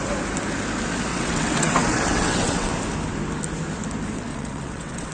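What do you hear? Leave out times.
Street traffic noise.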